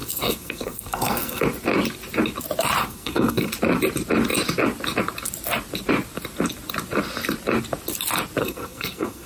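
Chalk coated in clay paste being bitten and chewed close to the microphone: irregular crisp crunches, several a second.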